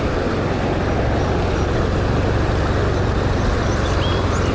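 Steady rushing of flowing creek water, mixed with wind on the microphone.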